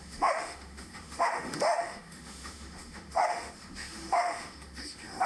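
Boxer dog barking: about seven sharp, loud barks, mostly about a second apart, with two in quick succession.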